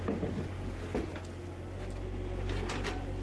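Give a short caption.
Small excavator's engine running with a steady low hum while its bucket digs through soil and broken concrete.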